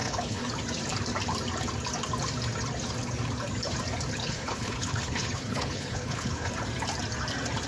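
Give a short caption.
Top-loading agitator washing machine running a wash: water and suds sloshing around the load over a steady low motor hum.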